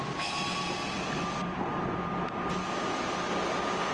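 R42 subway car running, heard from inside the car: a steady rumble of wheels and motors, with a thin motor whine slowly rising in pitch. A faint high squeal comes in about half a second in and lasts about a second.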